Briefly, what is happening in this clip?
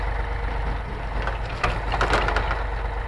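Ural timber truck's engine running steadily while its hydraulic loader crane loads logs.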